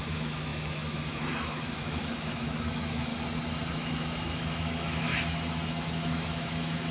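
Steady engine hum and road noise of a moving car, heard from inside its cabin.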